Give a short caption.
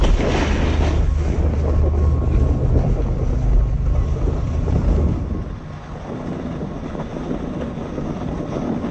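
Wind buffeting the microphone of a camera moving down a groomed ski slope, a heavy low rumble over the hiss of the ride sliding across the snow.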